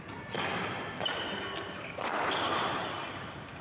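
Badminton rackets striking the shuttlecock during a doubles rally: three sharp hits, the last and loudest about two seconds in, each echoing in a large hall.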